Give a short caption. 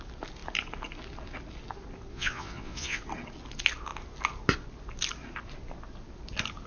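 Close-miked eating of whipped-cream chocolate cake: soft, wet chewing with many small mouth clicks.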